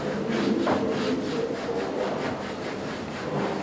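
Hand rubbing a cloth waxing strip down onto the skin of a forearm, in quick, faint, even strokes at about four a second.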